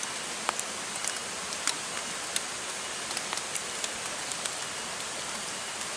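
Steady hiss of rain, with scattered sharp ticks of drops landing.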